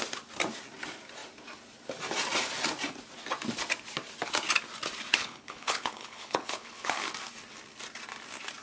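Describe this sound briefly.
Pocket knife slicing through a cardboard drink-can carton, with the cardboard tearing, creasing and crinkling as the box is broken down flat; a series of uneven rasping cuts and tears with scattered sharp clicks.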